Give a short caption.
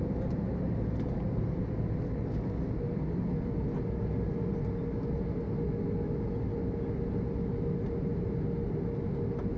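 Airbus A340-600 cabin noise while taxiing: the steady low rumble of its four Rolls-Royce Trent 500 engines at taxi thrust.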